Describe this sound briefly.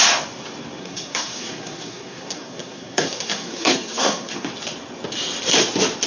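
A cardboard shipping carton being opened by hand.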